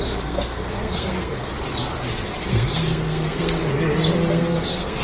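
House sparrow chirping: a string of short, falling chirps about two a second. From about halfway through, a low droning sound lies underneath.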